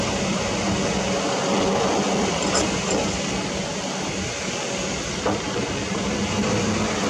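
Heavy diesel engine running steadily: a constant low hum under an even rushing noise.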